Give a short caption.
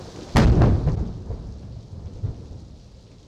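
Loud thunder from close cloud-to-ground lightning.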